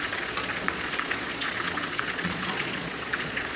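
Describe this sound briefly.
Chicken pieces frying in oil in a frying pan.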